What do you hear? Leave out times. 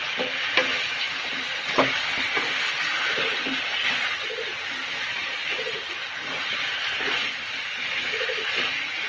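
Cauliflower florets sizzling as they fry in curry paste in a wok, with a wooden spatula stirring and scraping them against the pan in regular strokes. A few sharp knocks stand out.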